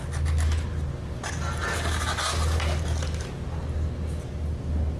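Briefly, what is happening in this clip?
Light clicks, taps and rubbing as short wooden popsicle sticks are handled and pressed on with a hot glue gun onto a foam mold.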